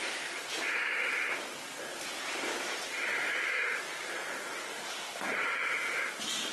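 A person's breathing close to the microphone: three faint, even breaths about two and a half seconds apart.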